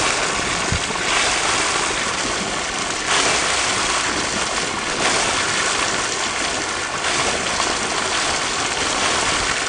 north east from Funchal - water pipe
water spewing forcefully form a plastic pipe.
Funchal, Portugal, 6 May 2015, ~12:00